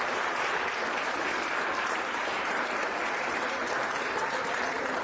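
Audience applauding, a dense, steady applause.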